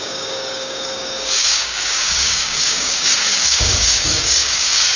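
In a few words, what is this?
sanding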